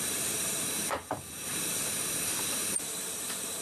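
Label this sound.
boiling water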